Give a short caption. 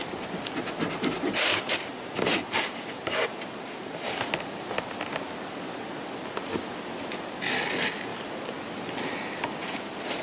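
Close-up eating sounds of a person chewing a salami pizza slice.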